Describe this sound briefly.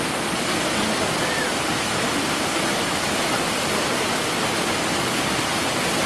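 Steady rushing of water, an even, unbroken wash of noise like water pouring or circulating in a pool.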